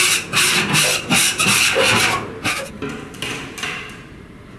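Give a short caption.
A hand scraper scraping blistered paint off the steel lid of a 55-gallon drum in quick, repeated rasping strokes.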